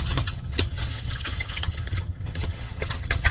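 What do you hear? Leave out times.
Scissors cutting open a padded plastic Priority Mail flat rate envelope.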